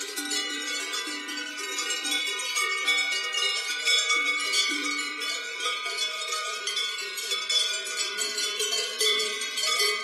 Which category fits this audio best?
Sound effects > Animals